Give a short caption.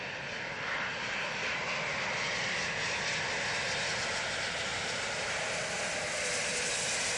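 Airbus A380's four Rolls-Royce Trent 900 jet engines on landing approach and touchdown, passing low.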